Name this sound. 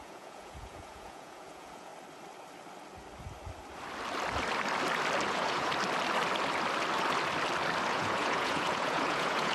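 stream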